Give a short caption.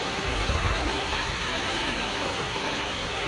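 Heavy diesel earthmoving machinery at work: an engine running steadily.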